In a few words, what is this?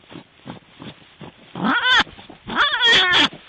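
animal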